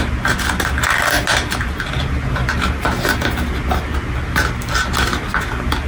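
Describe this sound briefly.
Small toys and packaging being handled: scattered faint clicks, taps and rustles throughout.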